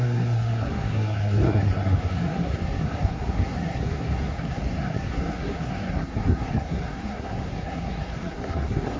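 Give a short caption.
GMC Savana cargo van's engine idling steadily.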